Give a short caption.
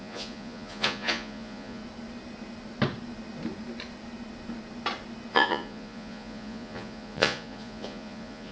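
Daewoo microwave oven being worked: several clicks and knocks of the door and dials.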